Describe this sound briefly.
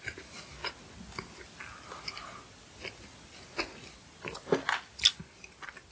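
Close-miked chewing of soft cream-filled bread.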